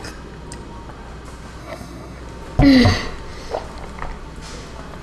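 A child drinking from a bottle: faint swallowing and mouth clicks, then about three seconds in a brief vocal sound with falling pitch, followed by soft lip and mouth noises.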